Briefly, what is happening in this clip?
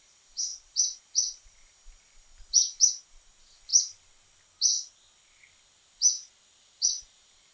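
A bird chirping.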